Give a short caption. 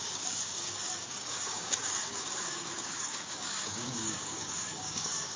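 Small electric motor of a homemade toy tractor running steadily, with a high, insect-like whine as it drives the tractor and trailer along.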